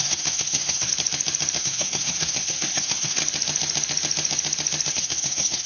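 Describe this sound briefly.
Stuart S50 single-cylinder model mill steam engine running on compressed air at about 5 psi: a fast, even chuffing of air exhausting from the cylinder over a constant hiss, steady throughout.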